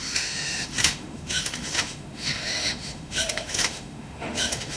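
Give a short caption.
LEGO Mindstorms Rubik's-cube-solving robot at work: its small electric motors whir in short spurts amid rapid, irregular plastic clicks and clatter as it turns and flips the cube.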